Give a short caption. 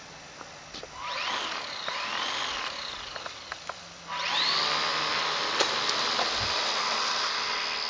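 RC Piper Cub model plane's motor and propeller whining: a short rising burst of throttle.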